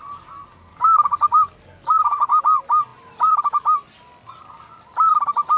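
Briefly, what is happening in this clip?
Zebra dove (perkutut) singing.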